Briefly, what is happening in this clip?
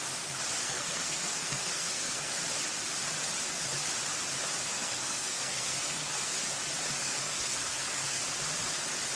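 Small garden waterfall: water spilling down a series of stone ledges into a naturalized rock hot-tub pool, a steady, even hissing rush and splash with no breaks.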